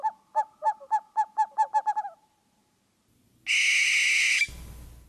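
An owl calling: a series of about a dozen short hoots that come faster and faster and run together over two seconds or so. Later a loud, high, steady tone sounds for about a second and cuts off sharply, followed by a short, faint hum.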